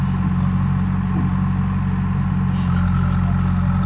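JCB 3DX backhoe loader's diesel engine running steadily under the working backhoe. About three seconds in the engine note firms up and a higher whine joins it as the boom lifts a bucket of mud.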